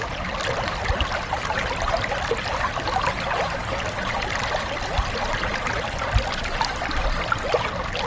Der Bach war an dieser Stelle Jahrzente verrohrt. Nun plätschert er wieder frei.
The creek was piped at this point decades. Now he splashes freely again.